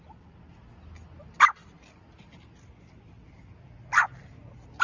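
Small Pomeranian dog giving three short, sharp barks: one about one and a half seconds in, then two near the end. The dog is demand-barking for a piece of fruit held out of her reach.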